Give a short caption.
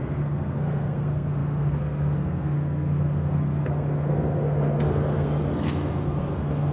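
A steady low hum over a rumbling noise.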